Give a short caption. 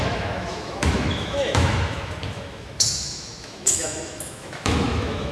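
Basketball bouncing on a hardwood court during free throws, each bounce a sharp knock echoing around a large, almost empty arena, with a few short high squeaks and indistinct players' voices between them.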